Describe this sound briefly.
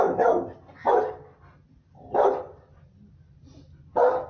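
Rottweiler barking: nine loud, deep barks, four spaced out.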